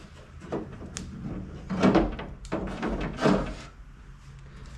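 Metal window frame of a 60 series Landcruiser front door being pulled out of the door, scraping and rubbing against the door shell and seals in several pulls. The loudest pulls come about two and three and a half seconds in.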